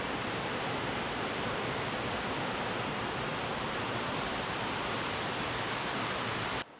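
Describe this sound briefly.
Rushing water of a mountain valley stream at a waterfall.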